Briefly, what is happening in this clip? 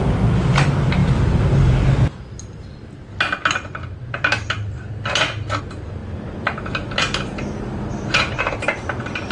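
A steady low engine drone.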